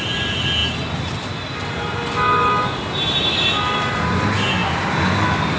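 City street traffic noise, a steady rumble of engines, with several short vehicle horn toots.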